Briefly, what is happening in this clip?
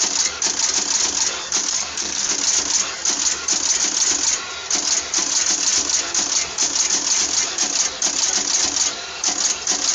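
Automatic axial-lead insertion machine running: a rapid, regular clatter as the insertion head drives taped resistors one after another into a circuit board while the board table shifts between placements.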